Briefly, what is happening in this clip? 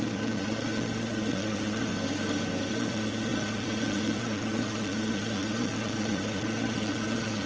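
Single-phase capacitor-run induction motor and the load machine coupled to its shaft running steadily under load at about 1444 rpm: an even electrical hum with a thin, steady high tone above it.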